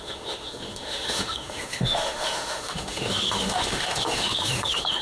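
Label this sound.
chick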